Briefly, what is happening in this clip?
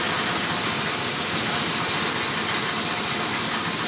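An 8 hp diesel engine running steadily, driving a multipurpose grinding mill for crop waste such as corn cobs, peanut shells and straw. Engine and spinning mill make one continuous, even din with a strong high hiss.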